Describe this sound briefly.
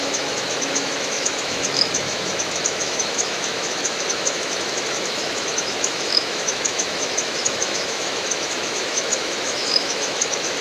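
Insects chirping in a rapid, steady pulse over a constant hiss.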